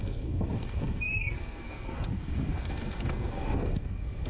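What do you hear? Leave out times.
Wind buffeting the microphone while a downhill mountain bike rattles and clatters over a rough dirt trail at speed. Five short, high squeaks cut through the noise.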